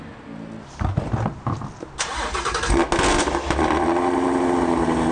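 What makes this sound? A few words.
car engine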